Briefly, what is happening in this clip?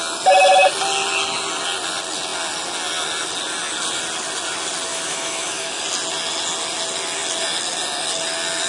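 Electric toothbrush buzzing steadily.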